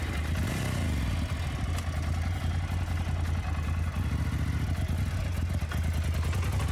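Ducati Scrambler Nightshift's 803 cc air-cooled L-twin idling steadily through its stock exhaust, a loud, even low throb.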